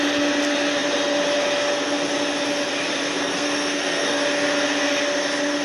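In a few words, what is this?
jet engine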